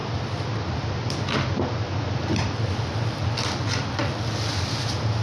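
A scatter of sharp clicks and knocks, several in quick succession, as small objects are handled on a work surface, over a steady low hum.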